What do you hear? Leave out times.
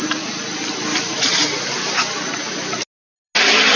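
Forest ambience dominated by a steady, high-pitched insect drone, with a low steady hum underneath and a few faint clicks.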